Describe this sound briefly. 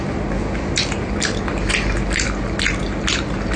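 Close-up biting and chewing of whole shell-on shrimp in sauce: many short crunchy, wet clicks and smacks.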